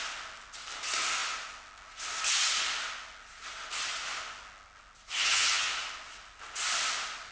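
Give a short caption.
Feet sliding and pivoting on the training mat during aikido tai sabaki footwork drills.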